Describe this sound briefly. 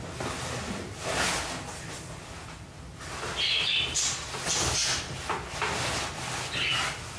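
Cloth rustling and handling noise as a denim apron is pulled on and settled, in uneven surges with a few sharper bumps.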